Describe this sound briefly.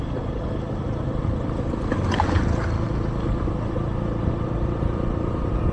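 A vehicle driving slowly over a rough gravel road: a steady low engine and road rumble.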